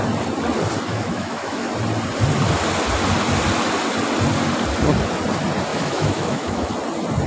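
Sea waves washing against the rocks below a cliff, a steady surf noise that swells louder about two seconds in.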